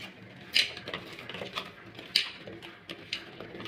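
Raw bitter gourd rings being tossed and rubbed together by hand on a plate to coat them with spice powder: irregular light clicks and scrapes, a few a second, as the rings knock against each other and the plate, with louder clacks about a second in and about two and a half seconds in.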